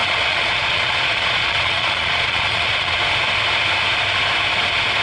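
Steady, even hiss of underwater ambience picked up by a camera submerged in a canal, muffled by the housing, with nothing standing out from it.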